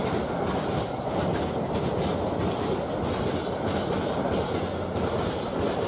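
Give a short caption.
Freight train hauled by an electric locomotive passing at speed, a long run of wagons with wheels clacking in a steady rhythm over the rail joints.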